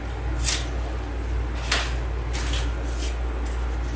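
Short soft rustles of an artificial silk berry pick being handled in the hands, two clearer ones about a second apart near the start and fainter ones after, over a steady low hum.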